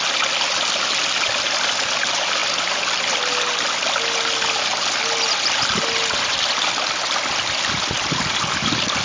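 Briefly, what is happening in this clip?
Water running steadily over stones in a rock-lined garden stream, a continuous trickling and splashing.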